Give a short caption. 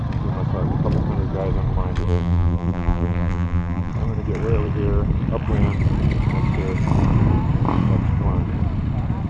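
Dirt bike engine running steadily at low speed, heard close up, with voices of the people around it.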